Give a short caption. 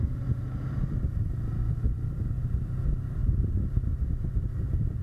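Kawasaki Versys 650's parallel-twin engine running steadily at a cruise, heard from a camera mounted on the moving bike, with a low rumble of wind on the microphone.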